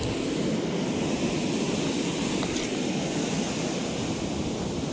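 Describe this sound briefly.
Ocean surf breaking and washing up the beach, mixed with wind buffeting the microphone into a loud, steady rumble.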